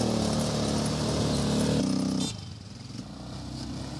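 250cc ATV quad bike engine running steadily. It drops off sharply about halfway through, then builds back up near the end.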